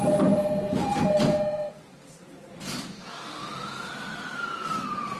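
A Tokyo Waterfront Railway 70-000 series commuter train at a station stop: its two-tone door chime repeats over two low thumps, and then the doors shut and the din of the platform drops away. A second or so later a whine from the train rises and then falls in pitch as it gets under way.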